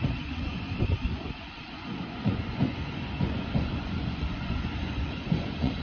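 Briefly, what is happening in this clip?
Electric train rumbling on the railway bridge.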